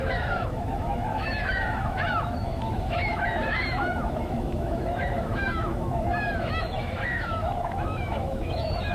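A large flock of swans calling: many short, overlapping calls that bend in pitch, over a continuous chorus of more distant calls from the rest of the flock.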